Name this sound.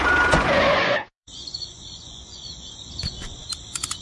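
toy tractor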